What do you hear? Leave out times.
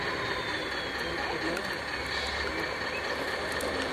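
Radio-controlled model O&K excavator working, its motors and gears whirring steadily as it digs into the dirt pile and lifts the bucket.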